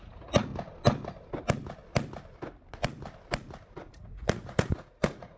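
Handgun shots fired in a fast string during a USPSA stage run: about nine loud, sharp reports, mostly about half a second apart, with two brief breaks between groups of shots.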